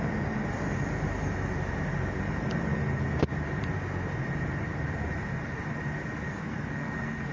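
Interior ride noise of a Mercedes-Benz Citaro G articulated bus under way: a steady low drone of engine and running gear with a faint, steady high whine. A single sharp knock comes about three seconds in.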